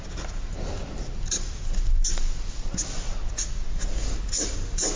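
Marker pen scratching across paper in a series of short, quick strokes as a floor-plan sketch is outlined and shaded, the loudest strokes near the end.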